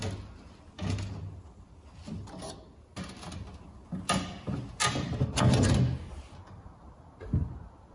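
Pincers and pliers gripping and working a rusted hinge on an antique cast-iron stove's top, giving a string of short metal scrapes and clinks, the loudest a little before five and a half seconds in. A short low knock follows near the end as the top is handled.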